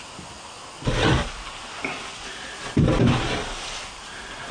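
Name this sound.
shovel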